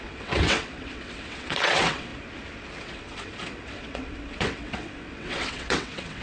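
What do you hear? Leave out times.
Black bubble wrap being cut and pulled off a cardboard box: irregular crinkling and rustling of plastic in uneven bursts.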